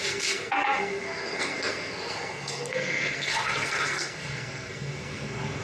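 Glass and steel kitchen vessels being handled, with a sharp clink about half a second in and a few lighter knocks after it, and a little water trickling.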